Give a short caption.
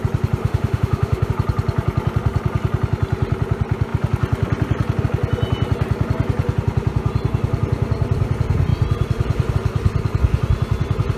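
A motor vehicle's engine running steadily at an even speed, with a fast, regular pulse and no change in pitch.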